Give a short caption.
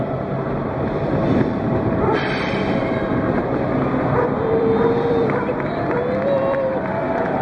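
Long-distance passenger train of Russian sleeper coaches rolling slowly through a station under a glass train shed: a steady rumble of wheels on rails with scattered clicks.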